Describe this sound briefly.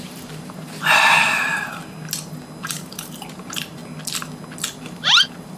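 Mala tang broth being tasted from a plastic spoon.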